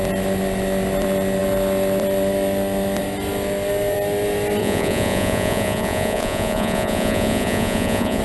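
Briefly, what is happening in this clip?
Race car engine held at high revs, heard from inside the car.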